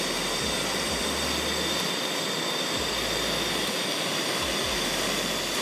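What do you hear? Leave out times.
Handheld gas torch flame blowing with a steady rushing hiss while it ignites a pile of ammonium dichromate.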